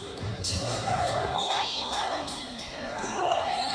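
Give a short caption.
Game sounds of a youth basketball game in a large gym: a basketball dribbling and bouncing on the hardwood court amid continuous indistinct voices and shouts from players and spectators.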